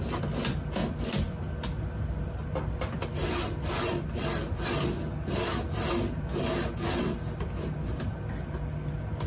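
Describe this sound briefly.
3D printer's metal bed plate being pushed by hand along its linear-rail carriages, metal rubbing and scraping in short strokes.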